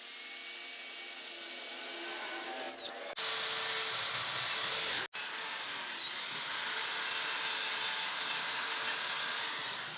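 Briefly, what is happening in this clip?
Handheld electric rotary carving tool with a burr bit grinding into wood. Its motor gives a high whine that dips in pitch and recovers as the bit bites, over the rasp of the cut. The sound changes character abruptly several times.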